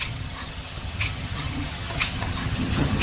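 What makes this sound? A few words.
ticking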